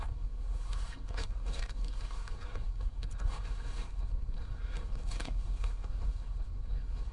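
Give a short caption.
A small hand tool scraping and digging into wet, packed privy dirt: irregular scrapes and crunches of soil, over a steady low hum.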